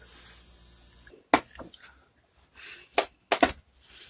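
Handling noise: a few sharp, separate clicks and knocks as the homemade air rifle and its air tank are moved about, three of them in quick succession near the end, over a faint steady hum.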